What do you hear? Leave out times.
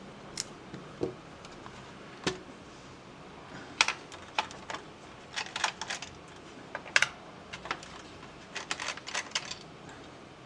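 Small screwdriver clicking and tapping on screws and on the plastic bottom case of a Dell Inspiron 1525 laptop as its screws are taken out. The clicks are sharp and irregular, some single and some in quick clusters.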